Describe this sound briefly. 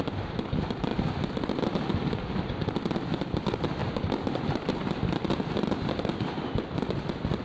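Fireworks display going off: a dense, continuous stream of small bangs and pops from fountains and bursting shells.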